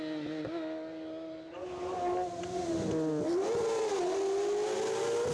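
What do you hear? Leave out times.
Suzuki GSX-R 1000 inline-four motorcycle engine in a small Zastava 750 race car, revving high and hard, its pitch climbing through the gears and dipping and wobbling as it lifts and shifts down for corners.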